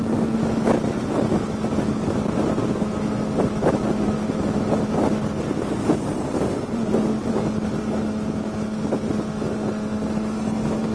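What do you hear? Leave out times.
Sport motorcycle engine running at highway speed, with wind rushing over the microphone.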